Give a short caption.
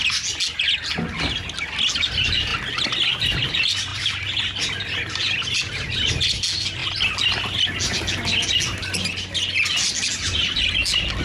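A colony of budgerigars chattering and chirping continuously, many birds calling over one another in a dense, unbroken warble.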